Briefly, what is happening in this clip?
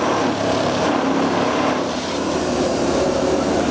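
Austrian-built multiple tie tamper at work with its sound-proofing cover raised, its tamping units plunging into and lifting out of the ballast.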